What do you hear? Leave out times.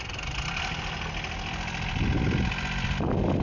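John Deere Gator utility vehicle's engine running as it manoeuvres in snow.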